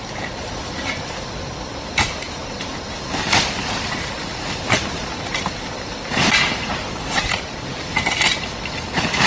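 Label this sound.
hoe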